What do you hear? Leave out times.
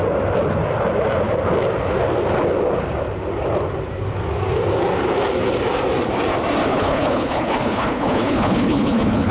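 Lockheed Martin F-22 Raptor's twin Pratt & Whitney F119 turbofans, loud and continuous as the jet maneuvers overhead, the pitch sweeping down and back up as it turns and passes.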